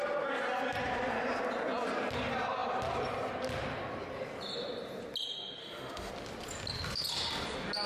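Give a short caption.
Basketball game sounds echoing in a large gym: a basketball bouncing on the hardwood floor now and then, under steady voices of players and spectators.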